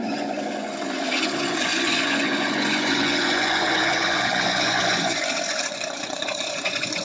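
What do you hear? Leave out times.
Hetzer (Jagdpanzer 38) tank destroyer's engine running as it drives.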